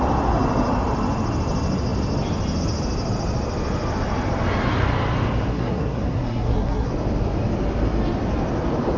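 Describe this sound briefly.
Busy city street noise: traffic rumble.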